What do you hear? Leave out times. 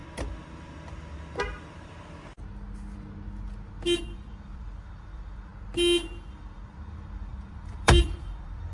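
Horns of several Toyota cars and trucks, one after another, each tapped briefly: a series of short single and double toots.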